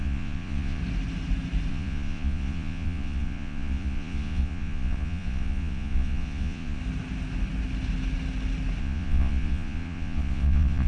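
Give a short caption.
A vehicle driving on wet pavement: the engine runs steadily under wind buffeting the microphone.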